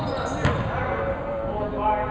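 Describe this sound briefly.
A basketball game in a gym: a basketball bouncing on the hardwood court, with short sharp knocks and the voices of players and spectators mixed in.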